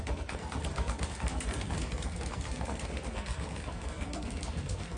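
A live drum roll: a steady, rapid stream of drum hits building suspense before a winner is named.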